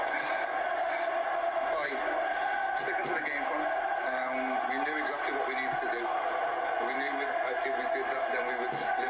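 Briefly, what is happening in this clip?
A man speaking in a televised post-match interview, heard over a steady background din.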